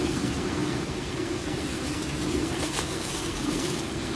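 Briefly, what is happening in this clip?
Two cats scuffling on dry grass and leaf litter as they play-fight: soft, scattered rustles over a steady low hum.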